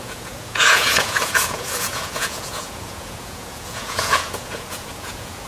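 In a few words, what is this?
paper pages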